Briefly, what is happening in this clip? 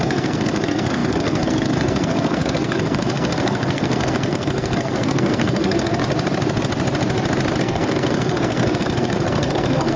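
A giant wooden noria (water wheel) of Hama turning: a steady, dense clatter of its wooden frame and scoops.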